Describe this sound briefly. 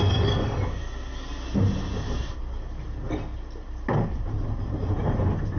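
Clatter and sharp knocks of a cordless drill-driver and screws being handled against wooden beehive panels.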